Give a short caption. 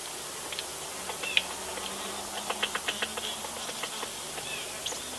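Woodpecker pecking at a pine branch.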